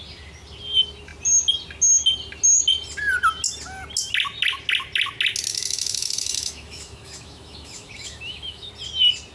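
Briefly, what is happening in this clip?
Common nightingale singing.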